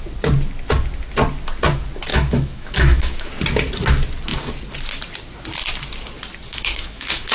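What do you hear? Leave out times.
Soft translucent glitter slime being pressed and stretched by hand, giving off many small, irregular clicks and pops as air pockets burst and the slime crackles.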